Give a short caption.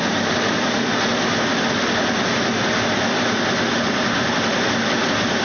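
Trough pulp beater running, its beating roll churning paper pulp around the trough: a loud, steady mechanical churn with a constant low hum.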